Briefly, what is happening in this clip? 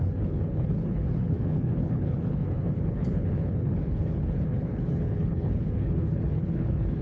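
Steady jet engine and rolling noise heard from inside an Airbus A320 cabin as the airliner moves along the runway: a loud, even low rumble with a few steady hum tones above it.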